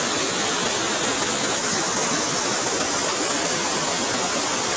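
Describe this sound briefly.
Water rushing down a steep stepped concrete channel, a loud, steady roar broken by two short dropouts.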